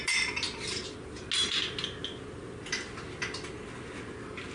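Measuring spoon clinking against containers and a glass bowl while brown sugar is scooped and tipped in: several sharp clinks, the loudest near the start and about one and a half seconds in, with lighter taps after.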